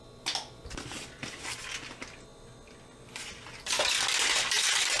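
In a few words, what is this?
shaker bottle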